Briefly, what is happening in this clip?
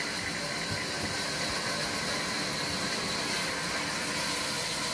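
Sawmill band saw running and ripping a log into planks: a steady machine drone with a high hiss of the blade cutting through the wood.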